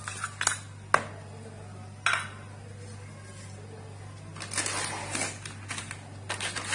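Kitchen handling noise: a few sharp clicks and a knock of a spoon and small plastic containers against a plastic mixing bowl, then two bouts of scraping as a spoon works through dry powder. A steady low hum runs underneath.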